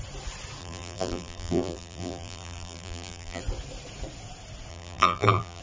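Sponge gourd, baby corn and minced chicken stir-frying in a pan: a steady light sizzle, with the spatula scraping through the food now and then. Near the end the spatula knocks sharply against the pan twice in quick succession.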